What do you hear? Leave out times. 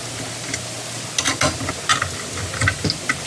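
Irregular small clicks and ticks of a hand screwdriver driving the securing screws into the plastic cover of a Myenergi Eddi unit, some in quick runs of several.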